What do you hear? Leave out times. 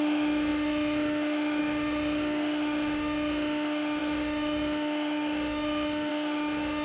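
Y82 vertical hydraulic baler's electric motor and hydraulic pump running with a steady hum.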